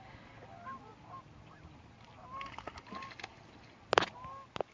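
Distant sandhill cranes calling: many short, faint calls that rise and fall, overlapping. Two sharp clicks about four seconds in are the loudest sounds.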